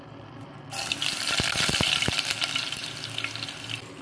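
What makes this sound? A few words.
frying oil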